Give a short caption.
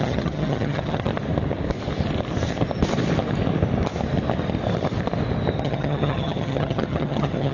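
Fireworks going off without pause, near and far: a dense barrage of rocket bursts and firecrackers crackling and banging.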